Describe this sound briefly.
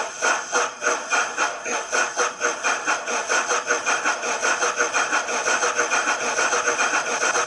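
Hornby model A4 steam locomotive's Digitrains sound decoder playing steam exhaust chuffs.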